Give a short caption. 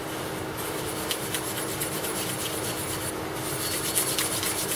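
Steel wool rubbed by hand over the metal parts of a WWII German mortar.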